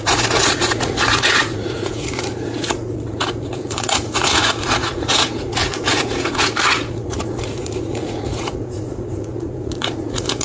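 Pencil scratching on a sanding disc as its holes are traced, in short irregular strokes, the loudest about seven seconds in, with the rustle of the disc being handled.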